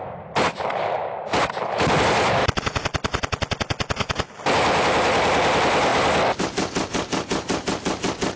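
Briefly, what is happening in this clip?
AUG A3-CQC bullpup assault rifle firing on full auto: short bursts, each with a long ringing echo.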